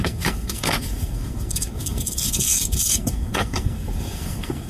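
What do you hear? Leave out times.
Marker tips scratching and rubbing on paper as areas are coloured in, with many small clicks and taps of pen and hand on the desk. A few louder stretches of scratching come in patches.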